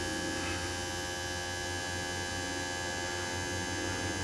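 HWH hydraulic leveling system's pump motor running with a steady hum and whine, driving the jack down onto its rubber pad.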